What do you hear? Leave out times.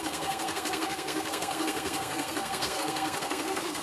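CNY portable embroidery machine stitching a test design at a steady, fast, even pace as its needle and hoop work through the pattern.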